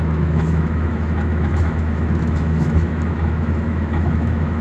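Cabin noise of a car driving along a city street: a steady low hum of engine and tyres on the road, heard from inside the car.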